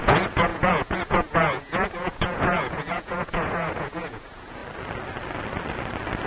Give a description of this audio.
I was on some artistic residence in Kintai gallery. As always I take some shortwave radio with myself...